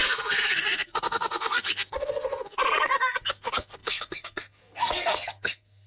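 Laughing: runs of quick pitched ha-ha pulses broken by short pauses.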